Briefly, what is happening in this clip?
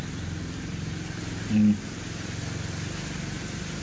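A steady low rumble, with two brief, louder low tones.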